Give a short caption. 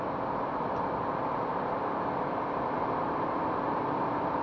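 VW Passat B8's 2.0 BiTDI twin-turbo four-cylinder diesel under hard acceleration, heard from inside the cabin: the engine note climbs in pitch through each gear and steps down at every upshift.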